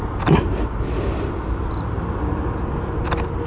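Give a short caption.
Canon EOS R6 shutter firing as close-up shots are taken.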